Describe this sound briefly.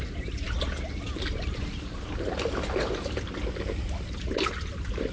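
Seawater sloshing and trickling among breakwater rocks.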